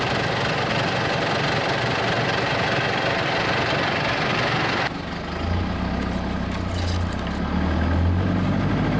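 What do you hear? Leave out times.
Mitsubishi 4x4 ute driving along a dirt bush track, its engine running with a steady low drone that rises and falls slightly in pitch, mixed with road and body noise.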